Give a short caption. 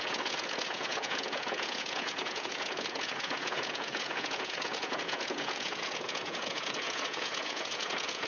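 Wind-driven hail hitting a vehicle's windshield and body, heard from inside the cab: a dense, steady clatter of countless small impacts. The hail is heavy enough to have cracked the windshield.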